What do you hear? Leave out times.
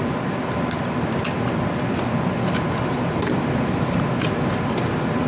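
Irregular sharp clicks and taps of a small screwdriver and the laptop's plastic and metal parts as a ThinkPad Helix tablet is taken apart, scattered over a steady low background noise with a faint steady tone.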